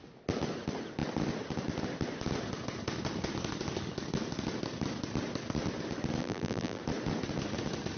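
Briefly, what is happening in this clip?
Genesis compound firework cake firing shot after shot in rapid succession, a dense run of bangs and crackles.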